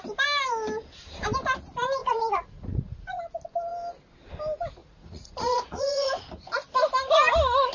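A young girl's high-pitched voice in several drawn-out phrases without clear words, its pitch sliding up and down, with short pauses in between.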